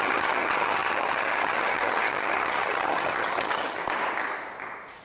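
Audience applauding. The clapping holds steady, then fades away about three and a half to four and a half seconds in.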